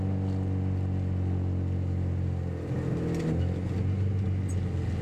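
Volkswagen Scirocco Mk1's four-cylinder petrol engine pulling steadily under load, heard from inside the cabin. About three seconds in the engine note dips and breaks briefly, then picks up again at a different pitch.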